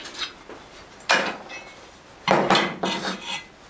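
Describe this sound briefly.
Small metal tools and parts clinking and clattering as they are picked up, knocked together and set down on a workbench. The clatters come irregularly, with short quiet gaps between them.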